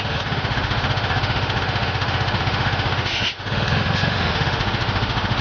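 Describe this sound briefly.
Clark C500-50 propane forklift's engine running steadily.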